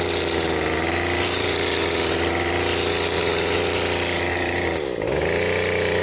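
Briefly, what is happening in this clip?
Gas string trimmer's small engine running. The revs dip and climb back several times as the throttle is let off and squeezed again.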